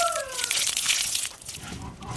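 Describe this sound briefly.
Scattered sharp clicks.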